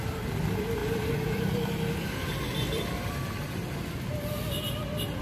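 Motor vehicles of a road caravan running: a steady low engine and traffic rumble, with a drawn-out tone over it in the first couple of seconds and crackly bursts near the end.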